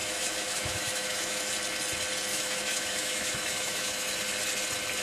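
Rule 500 gph 12-volt electric bilge pump running steadily while it pumps water out of the canoe: a steady hum with a hiss of moving water, not really that loud.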